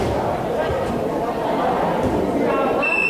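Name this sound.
whistle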